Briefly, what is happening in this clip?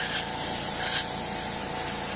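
Shop vac driving a home-made bucket extractor, sucking water and air through a clear upholstery tool drawn across a fabric car seat: a steady motor whine under a rushing hiss of suction.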